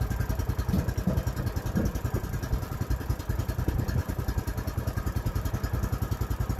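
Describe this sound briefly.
Small gasoline engine of a Woodland Mills bandsaw sawmill idling steadily, with several sharp clunks and knocks as a log is rolled and set on the mill's steel bed.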